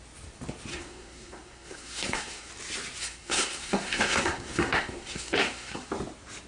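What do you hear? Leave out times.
Packaging being handled.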